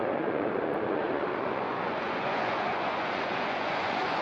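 Eurofighter Typhoon's twin jet engines at takeoff power as the fighter lifts off the runway: a steady, loud rush of jet noise.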